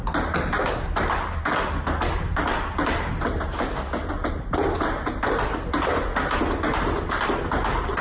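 Celluloid-type table tennis ball clicking off rubber paddles and the table in a steady backhand block rally, a quick, even run of sharp clicks several times a second.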